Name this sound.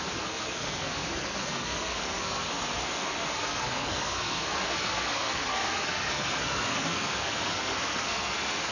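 waterfall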